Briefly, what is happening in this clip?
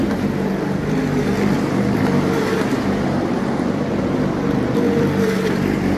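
Stock car racing engines running in the pit lane, several at once. Their pitch keeps rising and falling as cars rev and drive past.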